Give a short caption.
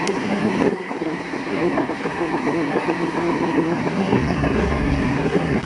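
Heavy diesel construction machinery running steadily.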